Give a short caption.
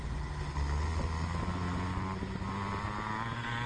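Rotax Max Evo kart's 125cc two-stroke single-cylinder engine under way on track, its note rising and falling repeatedly as the kart accelerates and slows.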